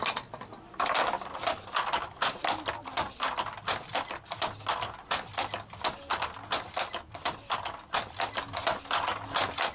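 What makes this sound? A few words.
handloom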